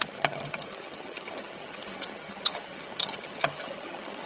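Small sharp clicks and taps of metal parts and wire connectors being handled as the washer pump is fitted back onto a C3 Corvette wiper motor housing: a quick cluster at the start, then a few single clicks between about two and a half and three and a half seconds in.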